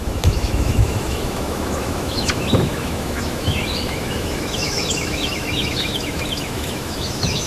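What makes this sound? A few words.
bird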